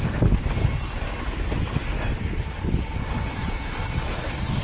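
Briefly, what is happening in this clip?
Mountain bike descending a snow track at speed, heard from a camera on the bike: a continuous low rumble of wind buffeting and tyres on snow, with irregular knocks from the bike.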